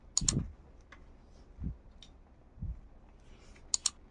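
Close-miked eating by hand from a banana leaf: fingers gathering rice and salad, with a louder thump-and-click about half a second in, softer low thumps around two and three seconds, and two sharp mouth clicks as a handful goes into the mouth near the end.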